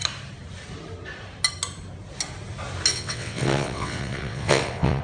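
Kitchen utensils and dishes clinking a few times during salad preparation, with two short scraping or rustling noises in the second half.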